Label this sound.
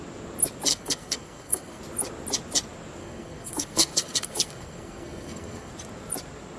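coati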